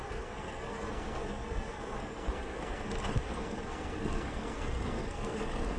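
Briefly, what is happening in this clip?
Wind buffeting the microphone of a camera on a moving mountain bike, over the steady rolling noise of tyres on dirt, with a faint steady hum and a few sharp knocks as the bike goes over bumps.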